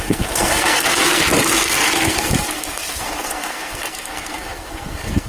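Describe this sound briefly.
Mountain bike rolling past on a gravel track.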